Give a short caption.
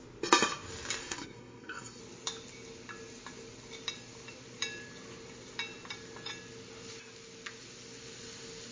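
Chopped garlic frying in oil in a small pan, sizzling, with a spoon stirring and clicking against the pan.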